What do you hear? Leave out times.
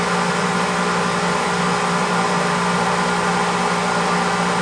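Steady machine hum with hiss: several constant tones over an even noise, unchanging throughout.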